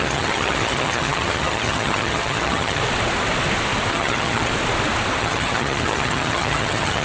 soundmap: mettmann/ nrw
kleine fussgängerbrücke über den lebhaften mühlenbach bevor er in den mühlenteich mündet - stereofield recording märz 07, mittags
project: social ambiences/ - in & outdoor nearfield recordings